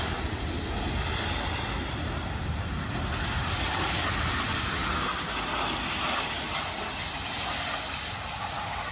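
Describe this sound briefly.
Jet engines of a C-17 Globemaster III as it rolls past on the runway.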